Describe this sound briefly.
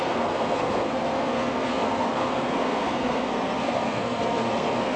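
Polysius vertical roller mill running.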